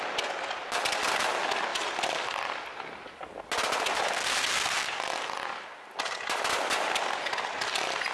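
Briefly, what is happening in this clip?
Fireworks going off in rapid volleys.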